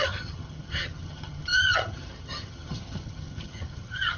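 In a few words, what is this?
thud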